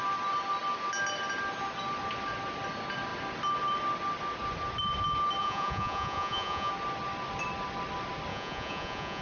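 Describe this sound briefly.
Wind chimes ringing in gusty wind, several tones struck over and over and ringing on, some notes higher and shorter.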